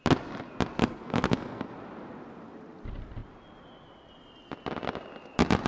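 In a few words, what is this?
fireworks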